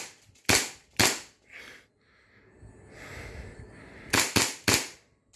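Shots from a TTI Pit Viper replica, a gas blowback airsoft pistol, fired with a tracer unit on the muzzle: three sharp cracks in about a second, then after a pause of about three seconds four more in quick succession.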